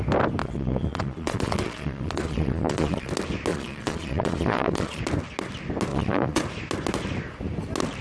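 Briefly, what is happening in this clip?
Aerial fireworks display.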